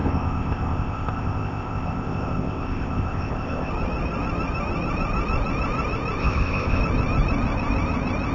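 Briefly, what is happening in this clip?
Passenger multiple-unit train running along the platform, a steady rumble of wheels on rail.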